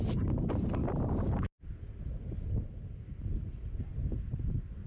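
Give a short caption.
Wind buffeting the microphone of a camera outside a moving vehicle's window, a loud low rumble with gusty streaks.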